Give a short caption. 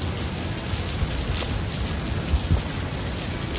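Steady rain falling on a surface: an even hiss thick with small, sharp drop ticks.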